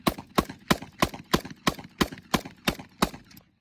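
Micro Draco AK-pattern pistol in 7.62×39 firing a steady string of about a dozen rapid semi-automatic shots, roughly three a second. The shooting stops shortly before the end.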